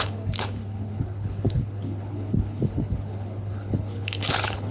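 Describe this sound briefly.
Plastic candy wrappers and a foil-backed blister pack crinkling as they are handled, in several short bursts with light clicks and taps of hard plastic between them, over a steady low hum.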